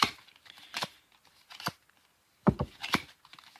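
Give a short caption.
Yu-Gi-Oh! foil trading cards being flicked and dealt by hand one after another: a string of sharp card slaps and snaps at an uneven pace, with a light papery rustle between them.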